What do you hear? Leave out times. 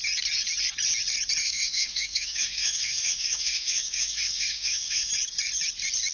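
Swiftlets twittering: a dense, continuous mass of high-pitched chirps, many calls overlapping without a break.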